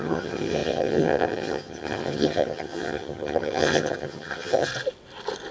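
Muffled underwater sound picked up by a submerged camera: water moving and gurgling around it, with many small knocks and clicks.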